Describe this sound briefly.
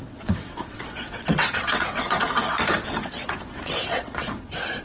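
Dog panting in quick breathy bursts, with a few thumps and scuffs of bodies moving on a wooden floor.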